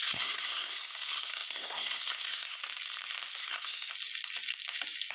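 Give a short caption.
Curry leaves and green chillies hitting hot coconut oil in an aluminium kadai during tempering.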